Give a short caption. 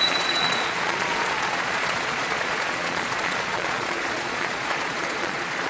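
Audience applause, fairly faint and slowly dying down.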